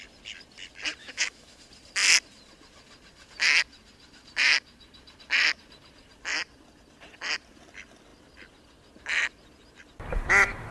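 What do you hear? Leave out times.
Ducks quacking in a string of separate calls.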